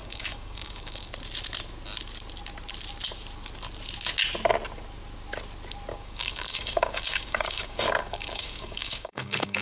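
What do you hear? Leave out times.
White corn kernels being pushed off a halved cob with the thumbs: irregular crisp snapping and crackling as the kernels break away.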